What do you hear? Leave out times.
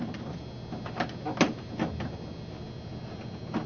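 Sharp plastic clicks and taps from hands handling the cockpit canopy panels of a 1/6-scale Hot Toys Tumbler model.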